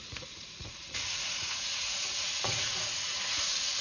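Tomato, onion and spice masala frying in a nonstick pan while it is stirred with a spatula. After a few light clicks, a steady sizzle starts suddenly about a second in and holds.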